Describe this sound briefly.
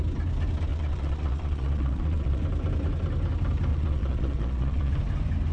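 A UTB U445 DT 4x4 tractor's diesel engine running steadily with a deep, fast, even chug, heard from inside its cab.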